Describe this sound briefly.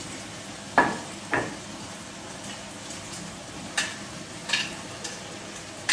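Metal tongs knocking and clinking against a ceramic platter and a cast-iron camp oven as vegetable pieces are dropped into the pot. There are several sharp knocks.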